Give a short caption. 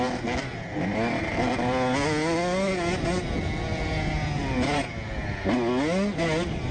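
Honda CR125 two-stroke single-cylinder engine at speed, revving up and dropping back again and again as the bike accelerates, shifts and backs off through the track.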